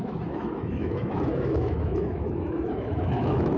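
F-16 fighter jet in flight: a loud, steady roar of its jet engine that swells a little near the end.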